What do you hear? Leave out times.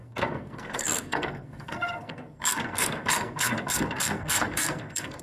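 A socket ratchet clicking as it loosens a 1/2-inch nut on a gun cabinet's steel locking-rod bracket.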